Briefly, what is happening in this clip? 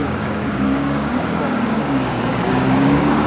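Ferrari 360 Spider's V8 engine pulling away at low speed.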